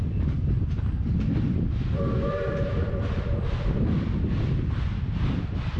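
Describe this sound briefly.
A train running with a steady low rumble.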